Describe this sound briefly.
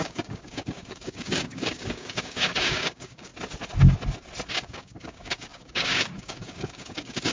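Quick, dense patter of scraping, rustling and tapping from laying plastic underfloor heating pipe and pinning it to foil-faced insulation boards.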